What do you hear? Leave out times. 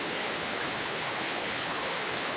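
Steady, unbroken rush of a waterfall pouring into a rock-walled river pool, heard from down in the water close by.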